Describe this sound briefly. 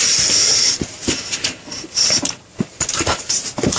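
Young golden doodle puppy mouthing and gnawing at a person's fingers: soft, scattered clicks and rustles.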